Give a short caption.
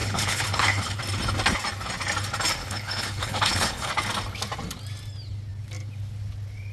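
Vehicle engine idling steadily.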